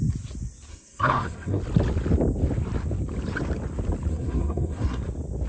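Leafy yeolmu (young radish) greens rustling and crackling as they are tipped from a plastic colander into a plastic basin and worked by hand, with a louder burst about a second in.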